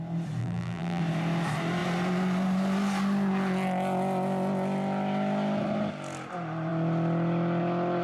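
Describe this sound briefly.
Several hillclimb racing cars, among them a Lancia Delta-bodied special and a Porsche 911 GT3 Cup, driven hard one after another. Each engine revs high and drops in pitch at every upshift. The sound cuts abruptly from one car to the next.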